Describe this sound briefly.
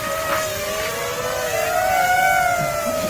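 Small 250-class quadcopter's motors and propellers whining, the pitch wavering up and down as the throttle changes.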